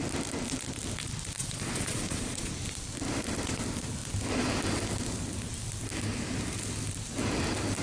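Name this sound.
breathing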